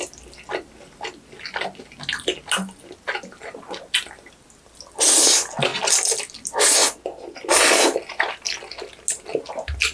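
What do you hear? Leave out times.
Jjajang ramen noodles being slurped: loud wet slurps in three bunches, with quieter chewing and mouth clicks in between.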